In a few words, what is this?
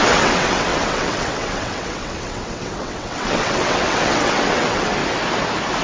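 waves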